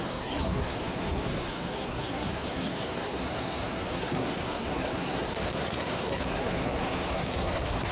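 Outdoor noise of wind on the microphone with vegetation rustling, and a run of small crackles and clicks over the last few seconds.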